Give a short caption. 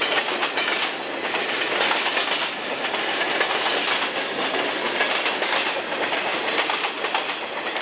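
Empty freight cars (woodchip gondolas and centerbeam flatcars) rolling past at speed: steel wheels clicking over rail joints in a steady clickety-clack with a continuous rumble.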